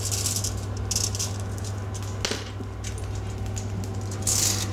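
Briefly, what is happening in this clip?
Salmon fillets searing in a hot frying pan.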